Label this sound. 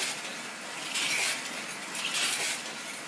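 packing machine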